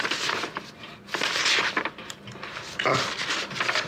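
Loose sheets of paper being handled and turned over, in a series of short rustles, the longest about one and a half seconds in.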